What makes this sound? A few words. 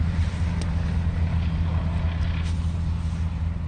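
airplane engine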